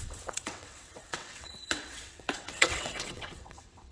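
Scattered light clicks and knocks over a low rumble: handling noise from a phone being moved about.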